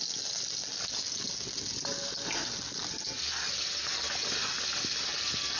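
Hot mustard oil sizzling and crackling in a karai as fried pabda fish are lifted out with a metal spatula. About two and a half seconds in, the crackle gives way to a steadier hiss-like scraping of mustard, poppy-seed and green-chili paste being ground on a stone slab.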